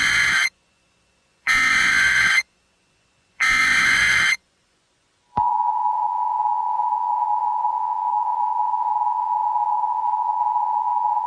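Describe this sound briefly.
Emergency Alert System tones.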